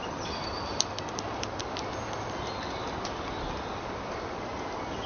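Grey squirrel gnawing at a nut held to its mouth: a quick run of about six sharp cracks starting about half a second in, the first the loudest, then a few faint ticks over a steady background hiss.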